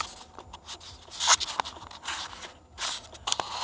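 Handling noise from a dash camera being picked up and turned: irregular scraping, rubbing and sharp clicks of the camera body and mount against the microphone.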